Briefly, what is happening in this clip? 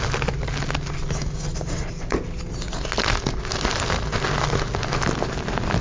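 Hard blocks of Xtraining gym chalk being crushed and crumbled by hand, a steady crunchy crumbling with several sharp snaps as chunks break off.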